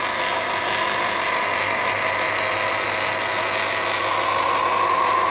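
Hy-Gain HAM-IV antenna rotor's motor and gear train running steadily with a whine, which grows stronger about three and a half seconds in. It runs smoothly, without hitches.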